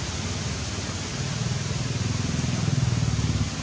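An engine running steadily with a low, throbbing hum that grows louder about one and a half seconds in, over a steady high hiss.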